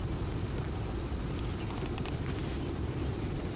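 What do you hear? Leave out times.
Outdoor background: a steady high-pitched whine over a low rumble, with a few faint clicks, while a baby macaque drinks from a bottle.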